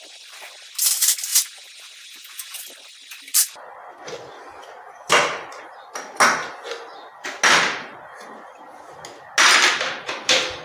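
Short metallic clicks and knocks of an L-spanner working on the carburettor mounting nuts of a Honda CD70 motorcycle while the carburettor is taken off, louder in the second half.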